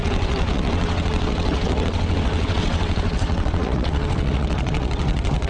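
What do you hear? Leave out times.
SAME tractor's diesel engine running hard with a fast, even chug, straining to pull a trailer heavily loaded with river stones out of loose riverbed gravel.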